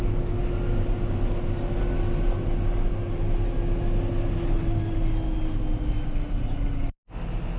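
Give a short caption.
Farm machinery engine running.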